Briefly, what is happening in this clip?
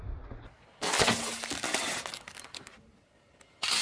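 Car tyre rolling over and crushing plastic containers on asphalt.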